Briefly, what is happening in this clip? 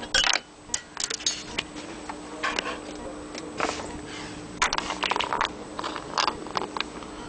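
Clicks, taps and light rattles of metal parts of an antique Willcox & Gibbs hand-crank sewing machine being handled.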